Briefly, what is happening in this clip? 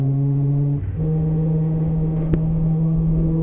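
Sport motorcycle engine heard from the rider's seat, pulling in gear with its pitch climbing steadily, in spliced riding clips that break off abruptly several times.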